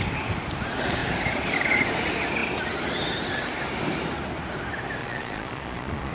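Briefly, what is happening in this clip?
Traxxas radio-controlled trucks driving fast over loose dirt, their motors and drivetrains whining in a pitch that rises and falls as they accelerate and back off, over gritty tyre noise.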